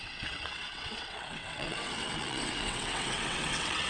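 A Hong Kong green minibus drives past close by, its engine running and its tyres on the road growing steadily louder as it approaches.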